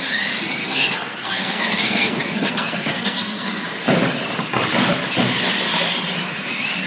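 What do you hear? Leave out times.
Radio-controlled monster trucks racing on a smooth concrete floor, their motors and gears giving a high whine that rises and falls with the throttle. A few sharp thumps come as they land off the ramps.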